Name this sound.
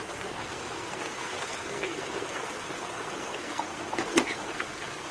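stream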